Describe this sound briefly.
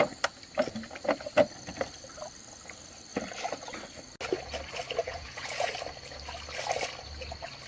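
Water sloshing and pouring.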